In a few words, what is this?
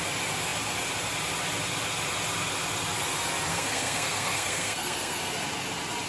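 sawmill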